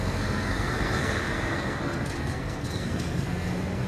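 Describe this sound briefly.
Steady road traffic noise from a city street.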